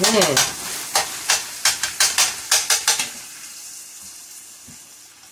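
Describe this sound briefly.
Metal spoon scraping and clinking against a cast iron skillet as ground beef is stirred, over a steady sizzle of the browning meat.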